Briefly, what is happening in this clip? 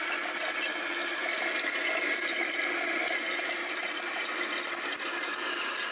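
Toilet flushing.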